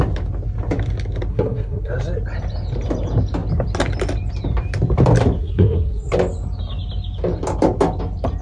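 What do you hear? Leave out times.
Knocks, bumps and scrapes of a washing machine being manhandled across a narrowboat's bow deck and through its front doors.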